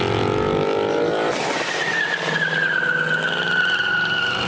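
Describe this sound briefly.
Car engine accelerating hard on a drag run.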